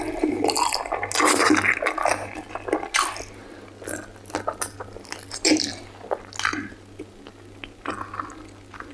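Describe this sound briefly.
Close-up eating sounds of a man chewing and biting roast chicken drumstick meat off the bone, in irregular bursts of wet chewing and sharp clicks.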